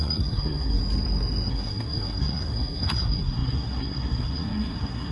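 A steady, high-pitched insect drone from the trees, holding one pitch throughout, over a constant low rumble.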